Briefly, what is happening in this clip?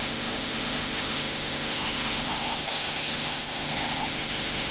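Steady electrical hum and hiss from a live webcam's audio feed, with a few faint clicks.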